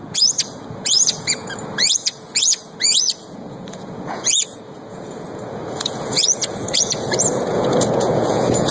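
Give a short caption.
A dog chewing a squeaky tennis ball.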